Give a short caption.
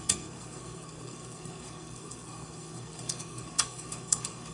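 A skillet of ground turkey, salsa and eggs sizzling steadily on the stove.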